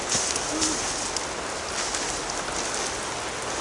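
Steady rain falling on wet pavement, with a few light ticks early in the first second and a half.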